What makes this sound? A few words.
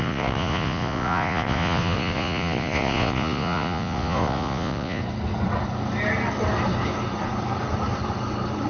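camera handling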